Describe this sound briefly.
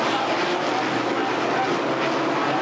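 ARCA stock cars' V8 engines racing on an oval track, several engines at once rising and falling in pitch as the pack goes by and around the turns.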